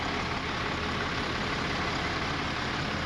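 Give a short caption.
Ram heavy-duty tow truck's engine running steadily at low revs as the truck creeps slowly forward, a constant low drone with no change in pitch.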